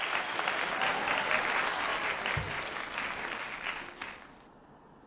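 Crowd applause: dense clapping that cuts off suddenly about four seconds in, leaving only faint room noise.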